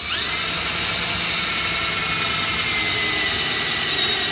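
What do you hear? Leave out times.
Cordless drill boring a pilot hole into a wooden board.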